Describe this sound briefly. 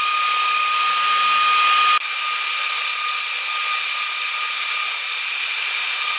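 High-speed spindle of a hobby CNC mill whining steadily over a hiss while milling AlMg4.5Mn aluminium plate.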